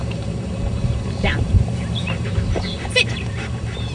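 A woman's spoken dog commands, 'Down' and then a sharper 'Sit', over a steady low background rumble.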